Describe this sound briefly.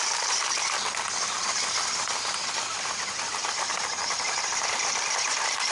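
Toy-grade RC off-road buggy driving over loose gravel: its small electric motor whirs and the tyres crunch and scatter stones. The sound swells and fades as it speeds up, slows and turns, with a few short breaks where it stops.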